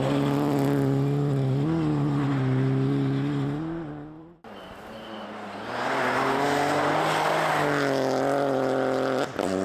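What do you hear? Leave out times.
Rally cars on snow stages, engines revving hard with the pitch rising and falling through gear changes, in several short clips joined by abrupt cuts.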